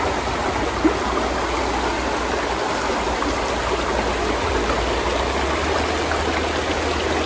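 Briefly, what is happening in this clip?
Shallow creek running over rocks.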